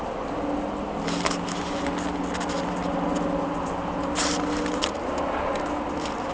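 Scattered raindrops pattering and ticking over a steady hiss. A low steady hum comes in about half a second in and stops about four and a half seconds in.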